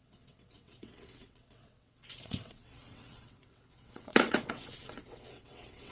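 Small plastic toys being handled: scattered rustles and light plastic clicks, with a sharper plastic knock about four seconds in as a toy is set into a compartment of a plastic toy carrying case.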